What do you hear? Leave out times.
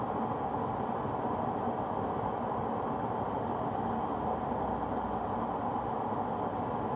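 Homemade flex-fuel stove burner running at full power: a steady, even rushing noise of the flame, with no change in level.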